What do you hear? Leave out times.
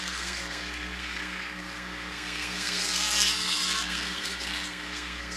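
Off-road racing buggy engines buzzing as the buggies race along the dirt track.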